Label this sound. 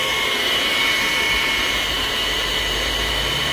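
vacuum cleaner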